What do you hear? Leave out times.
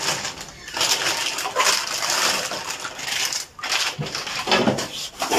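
Frozen chicken legs being handled by hand in a plastic bucket: irregular rustling, scraping and knocking of the pieces against each other and the plastic.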